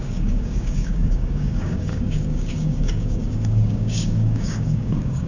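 A cloth-covered fingertip rubbing over craft-foam pieces on a cutting mat, blending colour into their outer edges. It makes faint, scratchy rubbing strokes, a little stronger about four seconds in.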